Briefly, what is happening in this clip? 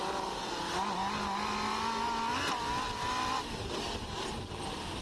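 Suzuki GSX-R 600 inline-four motorcycle engine driving an off-road buggy, its revs rising and falling as the throttle is worked over rough grass, over a low rumble.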